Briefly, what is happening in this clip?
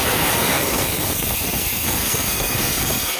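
Large band sawmill blade cutting lengthwise through a coconut palm (glugu) log: a loud, steady rushing noise that shifts abruptly several times.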